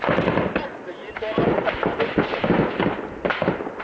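Heavy, irregular small-arms gunfire in a firefight: many overlapping shots, with a brief lull about a second in.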